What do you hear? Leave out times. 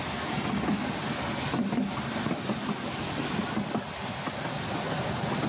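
Miniature railway train running along its track: a steady rumble of wheels on rail, scattered with light clicks.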